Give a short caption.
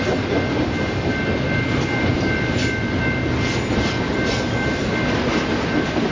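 A double-stack intermodal container train passing close by. Its steel wheels make a steady rolling rumble on the rails.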